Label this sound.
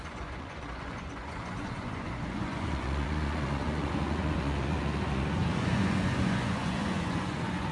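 truck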